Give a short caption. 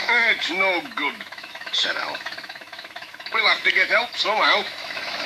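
Small tractor's engine running hard with a rough, chattering clatter while the tractor is stuck in mud, its wheels spinning without grip.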